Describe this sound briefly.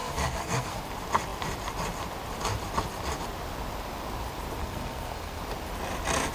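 A hand saw blade rasping against a wooden shelter pole in short, scattered strokes.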